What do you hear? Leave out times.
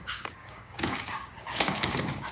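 Two Pomeranians play-fighting on a hardwood floor: panting and scuffling, with many short clicks of claws on the wood.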